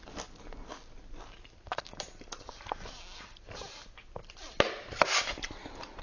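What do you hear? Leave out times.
A person biting into and chewing crusty, crumb-coated round bread, with many short crackly crunches spread through the chewing.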